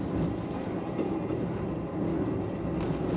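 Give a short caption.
Diesel railcar running on the Hisatsu Line, heard from inside the car.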